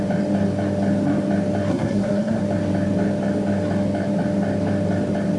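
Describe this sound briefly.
Steady low electrical hum.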